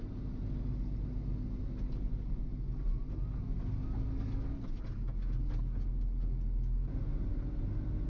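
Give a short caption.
Fendt tractor's diesel engine running steadily under load, heard from inside the cab while it pushes snow with a front-mounted implement; its pitch drifts slightly up and down.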